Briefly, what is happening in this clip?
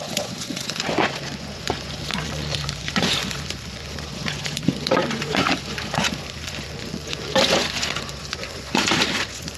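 Wood campfire crackling and popping with many scattered sharp snaps, and now and then a knock of split kindling sticks being laid on the fire.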